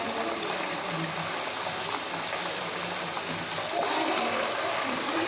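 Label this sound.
deep frying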